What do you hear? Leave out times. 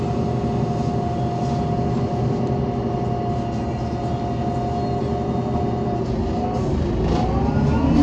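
Irisbus Citelis 18 articulated bus's Iveco Cursor 8 natural-gas engine running.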